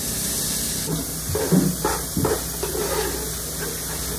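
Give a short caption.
Sliced onions and green peppers sizzling in a pot, stirred with a wooden spatula that scrapes now and then.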